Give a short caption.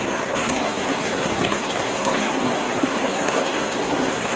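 Steady splashing of water falling into a fish pond: a jet of water pouring in at the edge, with drops pattering across the surface.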